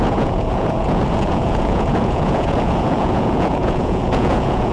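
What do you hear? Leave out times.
Motorcycle riding at road speed: heavy, steady wind noise buffeting the microphone, with the engine's note faintly under it, rising and falling a little with the throttle.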